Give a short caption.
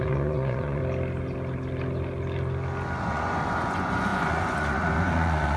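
An engine running steadily with a constant pitch.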